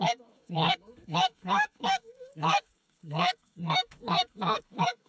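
Hand-blown goose call sounding a fast series of short honks and clucks, about two to three a second, with a brief break about two and a half seconds in.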